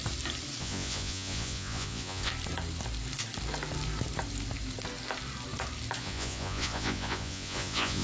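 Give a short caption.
Food sizzling as it is stir-fried in a hot pan, with frequent irregular clicks and scrapes of a spatula against the pan.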